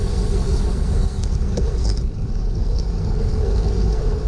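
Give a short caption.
Wind buffeting an action camera's microphone on a road bike at racing speed, a loud, steady low rumble mixed with tyre noise on asphalt, with a few sharp clicks scattered through it.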